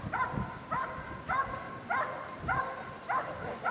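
Belgian Malinois barking steadily at a motionless helper, about seven evenly spaced barks, a little under two a second. This is the constant guarding bark of a protection-trial hold and bark.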